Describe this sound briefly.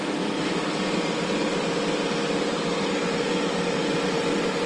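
Steady mechanical hum, like a fan or motor running.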